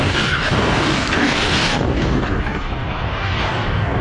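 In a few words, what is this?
wind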